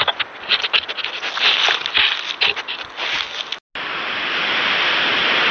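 Irregular scrapes and sharp clicks close to the microphone for about four seconds, two of them loud. Then, after a brief cut, a steady rush of storm wind over the microphone, building.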